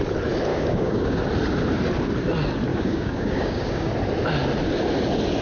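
Ocean surf breaking and churning against rocks, with wind on the microphone; a steady, loud wash of noise.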